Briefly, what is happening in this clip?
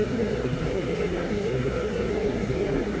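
Hot air rework station blowing steadily, a constant hiss with a steady hum, while reflowing solder balls on a BGA chip.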